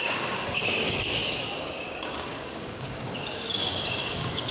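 Badminton rally: players' court shoes squeaking in short, high chirps on the wooden hall floor as they move, with a few sharp racket strikes on the shuttlecock.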